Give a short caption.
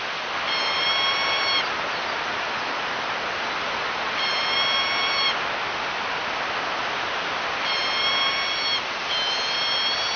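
Peregrine falcon calling.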